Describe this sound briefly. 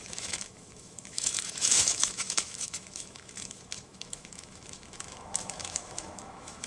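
Dry, papery onion skins crinkling and rustling in several separate bursts as a hand handles them.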